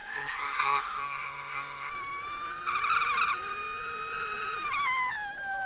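Boat motor and propeller whine heard underwater, a steady tone with overtones whose pitch dips at the start, climbs back about half a second in, and falls again near the end.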